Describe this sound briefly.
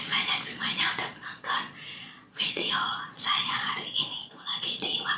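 A woman whispering close to the microphone in several phrases.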